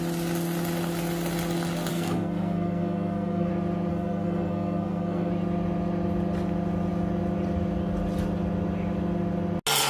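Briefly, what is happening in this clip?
Arc welding on a steel grill.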